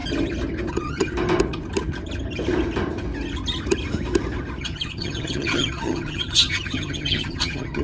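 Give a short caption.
Budgerigars chirping in short scattered calls.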